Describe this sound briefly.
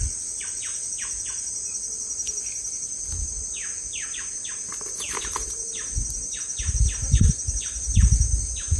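Wild birds calling in quick, falling chirps over a steady, high insect buzz.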